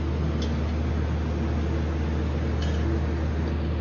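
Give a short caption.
A steady low electrical hum from the workshop runs throughout.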